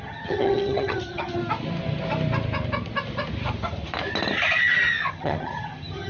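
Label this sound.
ratchet wrench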